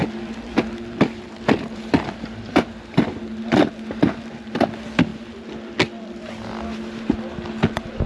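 Skis and ski boots knocking on packed snow as a beginner skier steps and shuffles along: sharp knocks about twice a second for six seconds, then a few uneven ones. A steady low hum runs underneath.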